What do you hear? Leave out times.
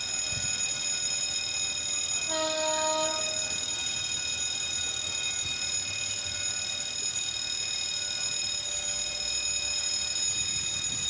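Level-crossing warning bell on the signal mast ringing continuously.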